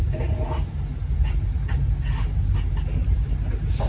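Felt-tip marker scratching on paper in a series of short, faint strokes as shapes are coloured in.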